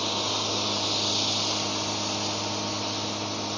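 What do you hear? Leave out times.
A steady low engine hum with a continuous high insect buzz over it.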